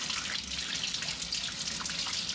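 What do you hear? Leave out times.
Kitchen sink faucet running steadily while hands are washed under it, the water splashing over the hands.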